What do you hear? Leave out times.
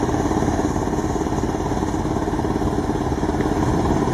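An engine running steadily at a constant speed, its pitch and loudness unchanging.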